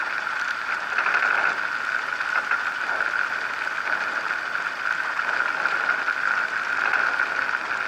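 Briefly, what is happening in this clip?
Zenair 701 light aircraft's engine and propeller running steadily at low taxi power as it rolls along a dirt strip, with a few short knocks.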